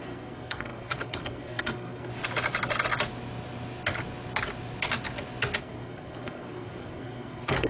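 Typing on a computer keyboard: scattered single keystrokes with a quick run of several strokes about two seconds in, and one louder keystroke near the end.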